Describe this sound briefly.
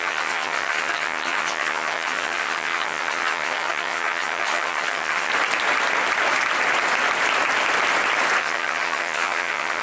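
A large audience applauding: a steady, sustained round of clapping.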